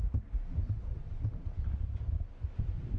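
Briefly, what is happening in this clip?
Low, uneven rumble of handling noise on a microphone, with a few faint knocks.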